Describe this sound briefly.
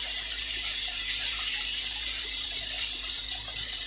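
Kimchi and pork belly sizzling steadily in a frying pan while being stirred, with wooden utensils scraping and tapping against the pan now and then.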